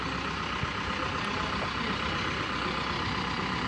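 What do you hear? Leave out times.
A large vehicle's engine running steadily under a constant street background noise.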